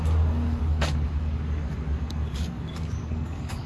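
A vehicle engine idling: a steady low rumble, with a few light clicks over it.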